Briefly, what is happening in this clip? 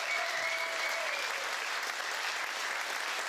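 Concert audience applauding steadily at the close of a performance.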